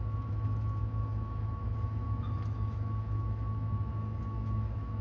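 Stadler Citylink Class 399 tram-train running along the track, heard from the driver's cab: a steady low rumble with a constant high whine. A faint clink comes about two and a half seconds in.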